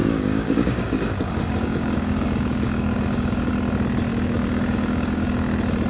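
Yamaha dirt bike's engine running. Its pitch rises and falls with the throttle for about the first two seconds, then holds steady.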